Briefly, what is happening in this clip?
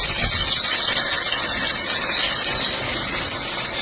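Batter-coated stuffed plantains sizzling in hot oil.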